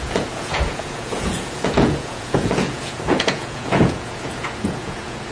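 A metal fork cutting into cake and knocking and scraping against a round metal cake pan as the pan is handled on the table: a string of irregular knocks and scrapes, the loudest about two seconds in.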